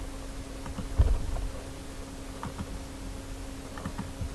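A few light computer mouse clicks, with one low thump about a second in, over a steady electrical hum.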